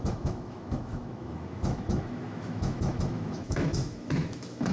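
A series of about fifteen sharp knocks and clicks at irregular intervals, the loudest near the end.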